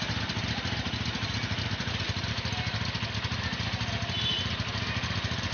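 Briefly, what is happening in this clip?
Two Honda Tiger Revo 200cc single-cylinder four-stroke motorcycles on their original standard exhausts, idling together on choke while still cold.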